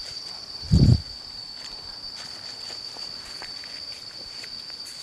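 Steady high-pitched insect chirring from the forest, with one dull low thump about half a second in. Light crackles near the end from steps on dry leaf litter.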